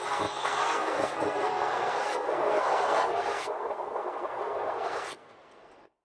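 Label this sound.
noise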